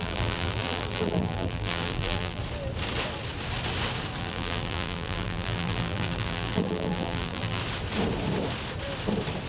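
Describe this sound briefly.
Heavy rain pelting the windshield and roof of a car, heard from inside the cabin, over a steady low rumble.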